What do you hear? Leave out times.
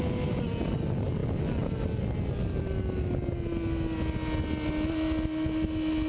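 Sport bike engine running hard at track speed, heard from an onboard camera with wind rush on the microphone. The engine note rises and falls several times as the rider accelerates and rolls off through corners.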